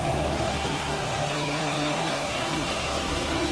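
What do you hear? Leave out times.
Heavy truck engine running steadily, the asphalt-spraying truck of a road repaving crew.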